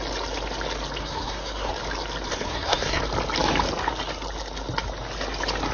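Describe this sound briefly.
Beef and pumpkin curry bubbling as it simmers in a large pot.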